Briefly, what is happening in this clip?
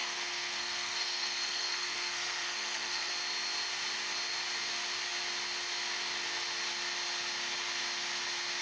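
Work Sharp Ken Onion Edition electric belt sharpener running steadily, with a steel chisel pressed against its moving abrasive belt: a steady grinding hiss over the motor's whine.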